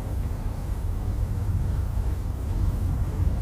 the horn is heard! goodbye! see you!
NM, USA